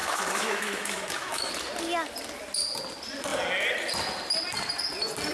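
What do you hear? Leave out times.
Basketball dribbled and bouncing on a sports-hall floor during play, with players' and spectators' shouting voices and brief high sneaker squeaks, all echoing in the gym.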